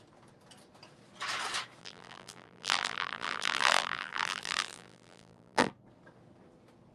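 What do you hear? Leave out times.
A sheet of protective paper rustling and crinkling in short bursts as it is handled and laid out over a heat press platen.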